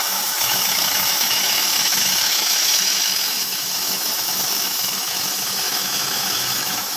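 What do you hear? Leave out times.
Oxy-fuel cutting torch on a CNC cutting machine burning through 20 mm mild steel plate: a loud, steady hiss of the flame and cutting-oxygen jet.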